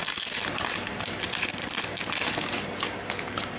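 Clear plastic wrapping crinkling as a small stack of game cards is pulled out of it by hand: a quick run of crackles that thins out over the last second or so.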